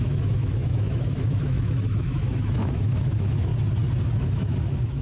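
Loud, steady drone of a small crop-dusting airplane's engine and propeller, heard inside the cockpit, with a constant rushing noise over it. The windshield has just been holed by a bird strike.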